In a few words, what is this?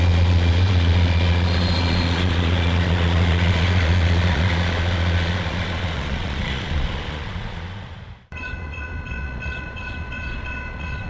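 freight train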